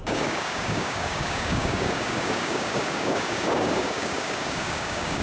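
Steady rushing roar of hurricane wind and storm noise, starting abruptly about a third of a second in, with gusts buffeting the microphone.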